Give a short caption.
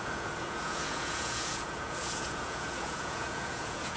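Steady, loud noise of fire apparatus working a large building fire. Diesel engines run the pumps and water streams from aerial ladders pour onto the burning buildings, with voices in the background.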